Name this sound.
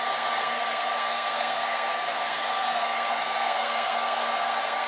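hair dryer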